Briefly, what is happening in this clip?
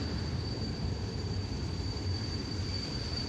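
Passenger coaches rolling past on the rails with a steady high-pitched squeal.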